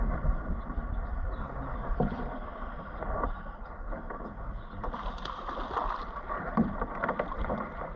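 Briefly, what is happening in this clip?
Fishing kayak on the water: a steady wash of water moving against the hull.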